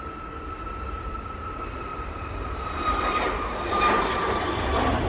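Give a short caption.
Jet engines of a Cathay Pacific twin-engine widebody airliner on its landing roll.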